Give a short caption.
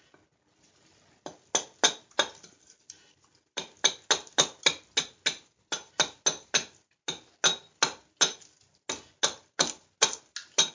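Wooden club repeatedly striking the back of an axe set into a silver birch blank, batoning the blade down through the wood.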